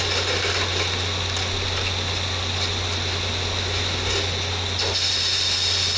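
Subway train standing in a station: a steady low hum and hiss, with a few faint clicks early on. A little after four and a half seconds in there is a louder hiss lasting about a second and a half.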